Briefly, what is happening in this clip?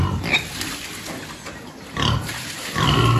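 Large domestic pigs grunting repeatedly in short, loud, irregular bursts at feeding time, as feed is tipped into their trough.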